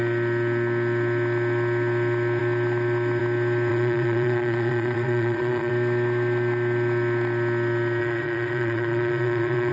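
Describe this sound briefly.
Steady drone of a model aircraft's motor and propeller, picked up by a camera mounted on the aircraft, holding an even pitch that wavers slightly now and then.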